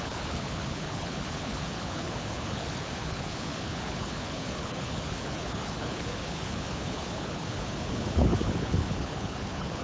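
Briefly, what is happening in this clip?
Niagara's Horseshoe Falls pouring, heard close to its base as a steady, dense rush of falling water and spray.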